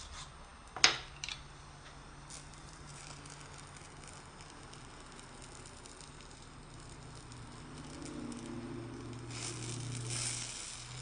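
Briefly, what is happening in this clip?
Eutalloy Ultra Jet oxy-acetylene powder-spray torch hissing and crackling against the red-hot end of a transmission shaft, spraying metal overlay powder to build up the worn surface.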